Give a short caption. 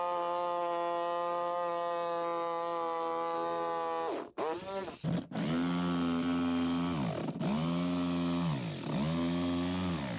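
Bosch corded jigsaw cutting through wooden floorboards.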